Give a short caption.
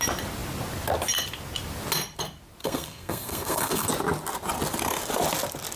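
Plastic wrapping crinkling and cardboard packaging rustling as parts are handled and lifted out of a box, with scattered knocks and clicks.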